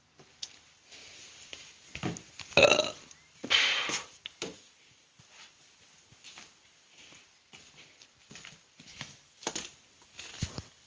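A man's short throaty vocal sound about two and a half seconds in, followed by a breathy rush of air. Scattered knocks and rustles come from the phone being handled and moved.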